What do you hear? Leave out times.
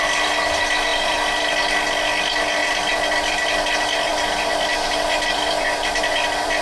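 BM02 vacuum laminating machine running its laminating cycle with its blower fan switched off: a steady hum with several held tones.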